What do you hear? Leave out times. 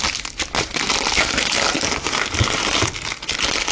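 Foil trading-card pack wrappers being torn open and crumpled by hand: a continuous crinkling with irregular louder bursts of tearing and scrunching.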